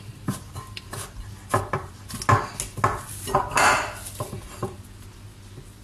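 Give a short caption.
Stiff flour dough being kneaded by hand in a glass bowl: irregular soft knocks and slaps as the dough is pressed and folded against the bowl.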